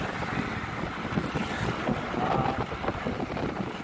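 Wind buffeting the microphone while riding along a road, with a low, uneven rumble from the ride.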